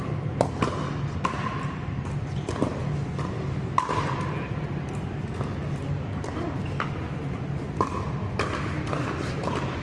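Pickleball paddles striking a hollow plastic ball: sharp pops at irregular intervals, some with a short ring, the loudest about three and a half seconds in.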